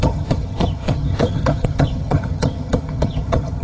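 Hand tapping the rubber weather stripping back onto the rear door opening of a Toyota Prius Prime, reseating the seal. It makes a quick run of light taps, about three or four a second and unevenly spaced.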